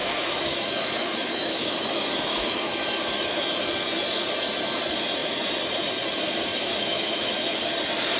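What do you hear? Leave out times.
Electric blower running steadily, pushing air through a hose into a large vinyl inflatable: a constant rush of air with a steady whine.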